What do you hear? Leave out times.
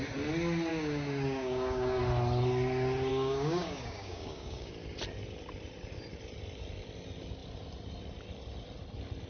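A tree crew's small gasoline engine running, its pitch dipping and holding.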